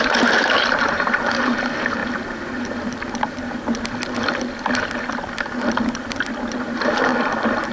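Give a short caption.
Sea water rushing and splashing around a Stellar SR G2 surfski paddled downwind through rough, wind-driven waves, over a steady low hum.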